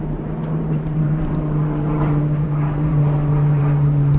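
A steady, low mechanical drone holding one pitch, with fainter higher overtones.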